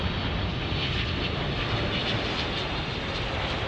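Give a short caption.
Boeing 777-300ER's two GE90 turbofan engines at approach power as the airliner flies low past on final approach to land.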